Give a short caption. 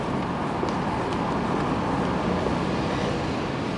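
City street traffic noise, with cars passing steadily on the road beside the pavement.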